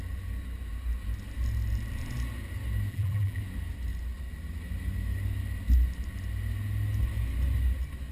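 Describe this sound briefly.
Land Rover Defender 110 engine running and revving up and down as it drives over soft sand, under a heavy low rumble.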